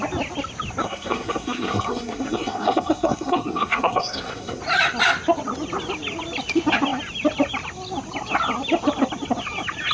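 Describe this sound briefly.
Flock of chickens clucking and calling continuously.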